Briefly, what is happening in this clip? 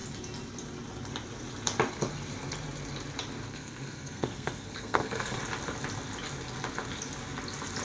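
Besan-coated colocasia leaf pieces (alu vadi) deep-frying in hot oil: a steady crackling sizzle that starts abruptly as the pieces go in, with many sharp pops and clicks throughout.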